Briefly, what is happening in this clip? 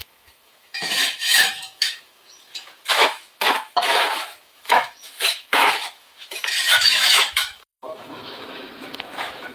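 Scattered clinks and knocks of hollow clay bricks being handled and set in a wall during bricklaying, short sharp sounds separated by brief pauses.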